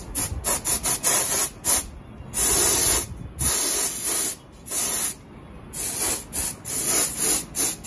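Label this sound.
spray gun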